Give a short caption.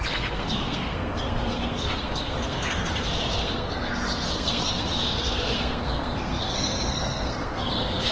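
Many small birds chirping and twittering over a steady low rumbling noise.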